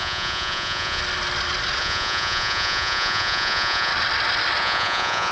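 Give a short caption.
HO scale model train passing: a DCC sound-equipped diesel locomotive's engine sound with the hiss of wheels rolling on the track.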